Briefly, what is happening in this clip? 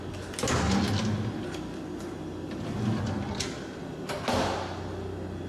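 Wooden kitchen drawers and cabinet doors being opened and shut: a few knocks.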